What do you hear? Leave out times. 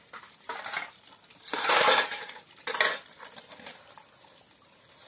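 Stainless steel plates, pots and bowls clanking and clinking irregularly as they are washed by hand, with water splashing in a steel basin.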